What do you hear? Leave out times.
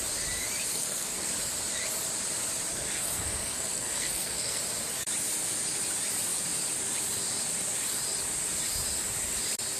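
A loud outdoor chorus of insects.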